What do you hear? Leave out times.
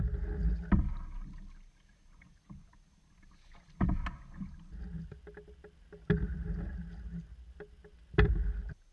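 Open canoe being paddled, heard through a camera mounted on the boat: water and paddle against the hull come in uneven loud bursts of low rumble with sharp knocks, separated by quieter gaps.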